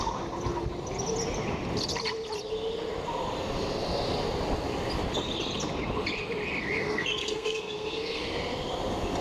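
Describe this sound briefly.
On-board sound of a go-kart being driven hard: a continuous motor note that wavers in pitch with throttle, with high tyre squeals coming and going through the corners.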